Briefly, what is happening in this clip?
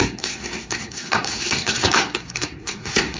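An oracle card deck being shuffled by hand, cards flicked and slid from one hand onto the other.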